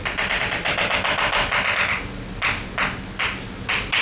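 Chalk tapping against a chalkboard while a dashed line is drawn: a quick run of about fifteen taps over two seconds, then four slower single taps.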